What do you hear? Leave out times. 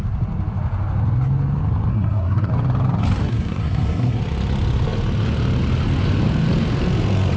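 Open dune buggy's engine running as the buggy pulls away and accelerates on pavement, its pitch rising slowly as it picks up speed.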